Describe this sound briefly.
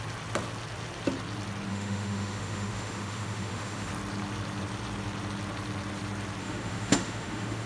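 Vegetables sizzling in a hot frying pan as they are seasoned and stir-fried, with a steady low hum underneath and a few sharp clicks of utensils against the pan.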